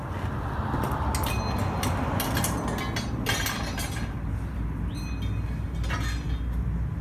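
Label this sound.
metal clinks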